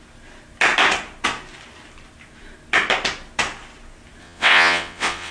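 Hand clapping in three quick groups of three or four claps, about two seconds apart: rapid claps made while a tossed beanbag is in the air, before catching it.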